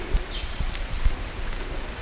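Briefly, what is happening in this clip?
Wind rumbling on the microphone, with a few short high chirps and falling calls scattered over it.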